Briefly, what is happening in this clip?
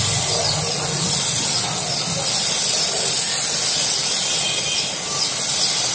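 Compressed-air spray gun hissing steadily as it sprays a glaze finish coat onto a wooden door.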